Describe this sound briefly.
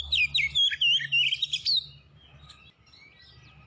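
Oriental magpie-robin singing.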